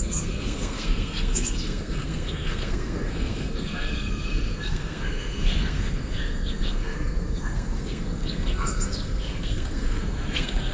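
Small birds chirping and calling in short high notes, scattered throughout, over a steady low rumble.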